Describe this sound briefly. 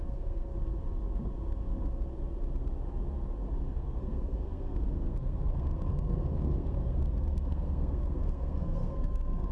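Car in motion heard from inside the cabin: the engine and tyres make a steady low rumble, with faint tones that slowly rise and fall in pitch as the speed changes.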